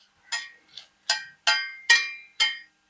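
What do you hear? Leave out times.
Steel spatula clinking against a metal pan while stirring dried red chillies as they dry-roast.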